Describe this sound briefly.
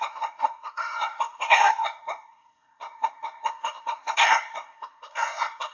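Chicken clucking in quick runs, each run ending in a louder drawn-out squawk, over and over.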